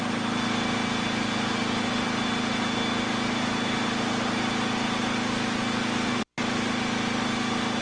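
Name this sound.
fire truck engine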